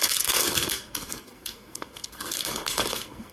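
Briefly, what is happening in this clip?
Foil wrapper of a Bowman baseball card pack crinkling as it is torn open and the cards are pulled out.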